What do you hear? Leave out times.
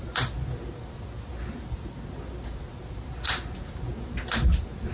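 Scissors snipping through wet hair.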